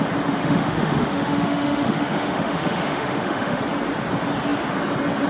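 Airbus A321 jet engines at take-off thrust as the airliner lifts off and climbs away: a steady, even roar with a faint steady hum beneath it.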